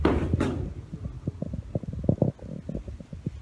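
A brief rustle at the start, then a run of faint, irregular soft knocks and thumps: people shifting and handling things on a wooden staircase.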